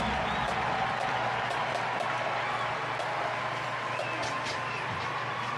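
Crowd in a large stadium applauding, slowly dying down, with scattered individual claps standing out.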